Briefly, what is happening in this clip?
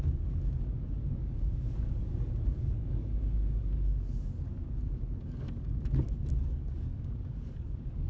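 Car driving along a road: a steady low rumble of engine and tyres.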